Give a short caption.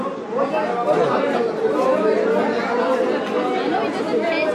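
Chatter of many people talking at once in a busy eatery, a steady babble of overlapping voices.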